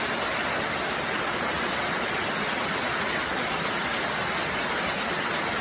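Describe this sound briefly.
Rushing water of a cascading stream and waterfall, a steady, even rush of falling water.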